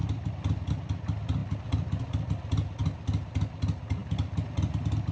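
Carbureted Harley-Davidson V-twin engine idling with an uneven, pulsing beat, while its idle speed is set at the CV carburetor's idle screw.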